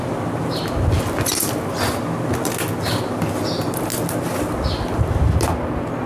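White clay slime being squeezed and stretched by hand, giving irregular sharp clicks and pops, the loudest about one and a half seconds in. Several short high chirps, like a small bird's, sound in the background.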